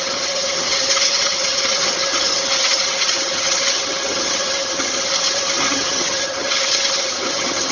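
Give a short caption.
Stick-welding arc from a 6010 electrode at about 65 amps on a Lincoln Sprinter 180Si inverter in Crisp Arc mode.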